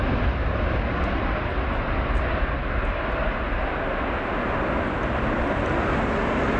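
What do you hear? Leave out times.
Eurofighter Typhoon's twin Eurojet EJ200 turbofans at full afterburner through take-off and a steep climb.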